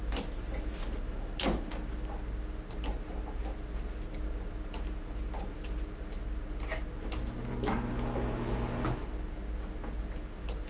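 Irregular small metallic clicks and scrapes of a hand tool working at the screws and metal strap of a wall light switch in its box, the sharpest about one and a half seconds in, over a steady low hum.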